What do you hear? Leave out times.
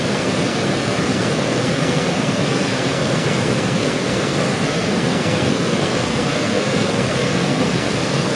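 Steady rushing water, the even roar of a creek or waterfall.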